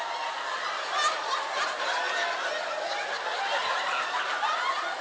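Audience laughing, many voices overlapping at a steady level.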